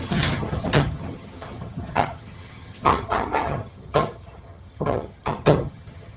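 Irregular knocks and scrapes of wood being handled against a fibreglass boat hull, as a curved timber bilge runner is positioned on it. The sharpest knock comes near the end.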